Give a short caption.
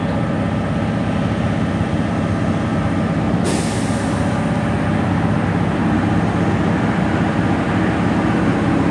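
Steady hum of an Alstom NS-93 metro train's equipment while it stands at a platform.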